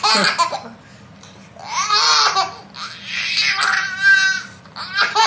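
A toddler laughing in several high-pitched bursts, with short pauses between them.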